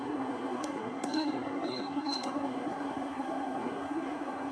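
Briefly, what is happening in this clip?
Induction cooktop running with a steady hum from its cooling fan.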